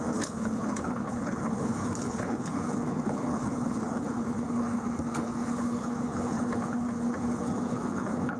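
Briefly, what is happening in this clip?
A heavy machine's engine and hydraulics run steadily and loudly under load as a hydraulic grapple saw works logs.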